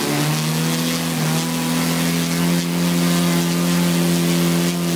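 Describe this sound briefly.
Roto 85 FS NG four-stroke boxer twin model-aircraft engine running.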